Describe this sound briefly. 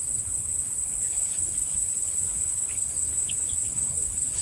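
Steady high-pitched insect chorus with a fast pulsing trill on top.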